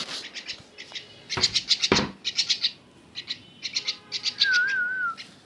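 Myna chick calling in quick runs of short, high chirps. There is a rustling noise about two seconds in and a brief warbling whistle near the end.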